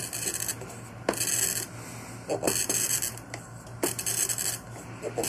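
Glass cutter wheel scoring a glass bottle as the bottle is turned by hand in a wooden jig: a slight crunching of glass that comes in five short passes about a second apart, with small clicks between. It is a light score, not a deep one.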